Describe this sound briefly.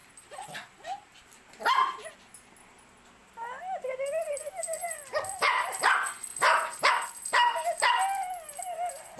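Shih Tzus barking in sharp, repeated yaps.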